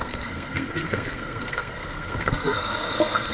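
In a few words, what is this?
scuba bubbles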